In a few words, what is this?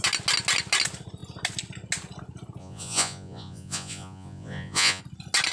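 snail shells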